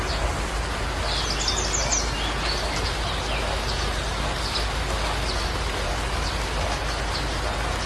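Steady rushing noise like rain, with faint bird chirps scattered through it: a rain-and-birdsong ambience.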